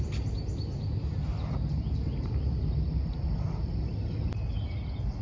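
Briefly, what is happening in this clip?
Outdoor riverside ambience: a steady low rumble.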